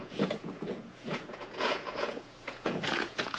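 Wooden rafter boards being handled and set on a timber frame: scattered knocks and rustles, the sharpest knock a little under a second before the end.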